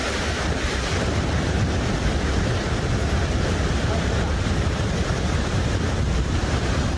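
Steady roar of white water pouring over a river weir and churning below it, with wind buffeting the microphone.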